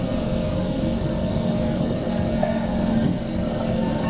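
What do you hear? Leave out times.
Singapore MRT C151 train pulling out of a station, heard from inside the car.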